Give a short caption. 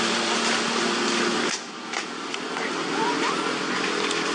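Steady outdoor background noise with a low hum.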